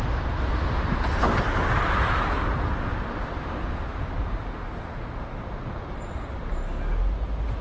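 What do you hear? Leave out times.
Car driving through town traffic: a steady low rumble of road and wind noise.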